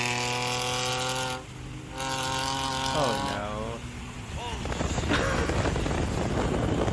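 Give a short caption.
Soundtrack of several short car clips cut one after another: car engine and road noise with voices.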